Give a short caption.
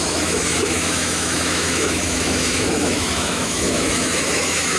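High-pressure water spraying from a self-serve car wash wand onto a car: a loud, steady hiss, with a steady low hum underneath.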